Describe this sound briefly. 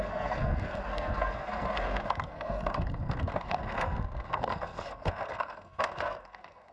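Mountain bike ridden fast over a dirt trail and a jump, heard from a camera mounted on the bike: tyre noise and the chain and frame rattling.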